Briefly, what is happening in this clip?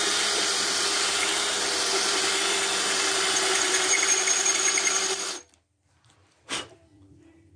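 Cordless drill with a 3/16-inch bit boring into the metal deck between the cylinder bores of a two-cylinder air compressor pump.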